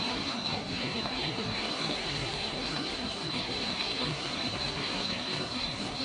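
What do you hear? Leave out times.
PCB laser marking machine and its production line running: a steady mechanical noise with a constant high-pitched whine.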